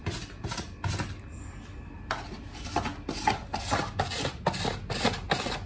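A peeled cucumber being pushed back and forth over the blade of a handheld plastic slicer, in quick rasping strokes about three a second. The strokes pause briefly a little after a second in, resume, and thin out near the end.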